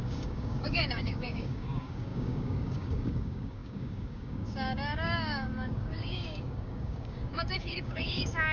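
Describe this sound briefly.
Steady low road and engine rumble inside the cabin of a Honda car driving at highway speed.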